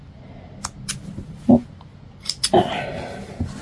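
A few faint clicks of small yarn snips being handled over a crochet piece, two close together about a second in and two more past the middle, with a soft "oh" and "ah" in between.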